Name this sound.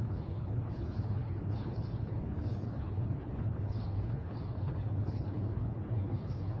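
bird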